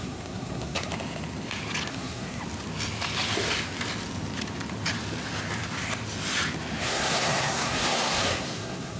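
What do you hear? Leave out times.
Pages of a softcover photobook being turned and smoothed flat by hand: soft paper rustles and swishes with a few small ticks.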